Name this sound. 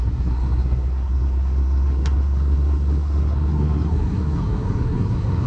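van engine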